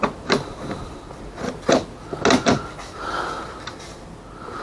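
Sharp plastic clicks and knocks as a Humminbird fish finder unit and its mount and cable connectors are handled, about half a dozen in all, the loudest near the middle.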